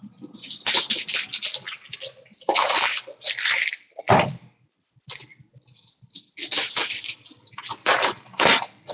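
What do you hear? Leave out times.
Things being handled on a tabletop: an irregular string of short knocks and taps mixed with plastic crinkling as a plastic-wrapped pack of toploaders is picked up and moved.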